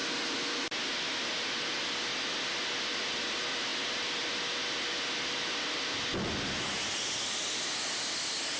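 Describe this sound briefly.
Boeing 747-400's air-driven hydraulic pumps running hard on ground pneumatic air, a loud steady hiss and whine, while the landing gears retract.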